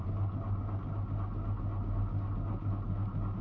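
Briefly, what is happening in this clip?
Miele front-loading washing machine running through its first rinse: a steady low hum with water noise.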